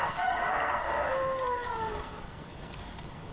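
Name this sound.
rooster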